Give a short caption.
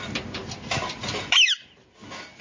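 Irregular metallic clinks and rattles of a wire bird cage as an Indian ringneck parakeet moves on its perch and grips the bars.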